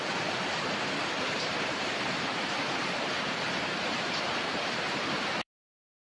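A loud, steady rushing noise, like running water, that starts at once and cuts off abruptly near the end.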